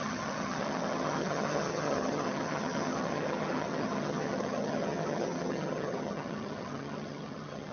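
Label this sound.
jet airliner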